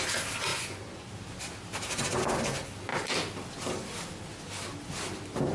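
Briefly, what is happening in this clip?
Hands pressing and stretching soft bread dough on a floured wooden board, with rubbing and handling sounds and a few short knocks.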